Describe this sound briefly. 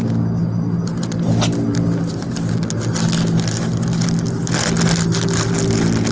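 Small dog chewing a treat: irregular crunching, crinkling clicks over a steady low hum.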